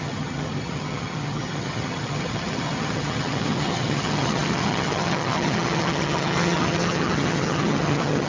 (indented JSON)
{
  "title": "Balmoral Beach - Balmoral Beach at Night",
  "date": "2014-11-01 21:30:00",
  "latitude": "-33.83",
  "longitude": "151.25",
  "altitude": "4",
  "timezone": "Australia/Sydney"
}